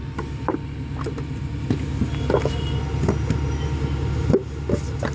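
Hand-moulding of clay bricks: irregular dull knocks and thuds of wet clay being handled and a wooden brick mould set down on sandy ground, about six in all, the loudest right at the start and about four and a half seconds in. A steady low hum runs underneath.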